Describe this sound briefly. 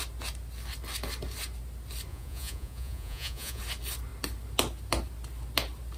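Vintage Peerless shaving brush swishing lather over a face.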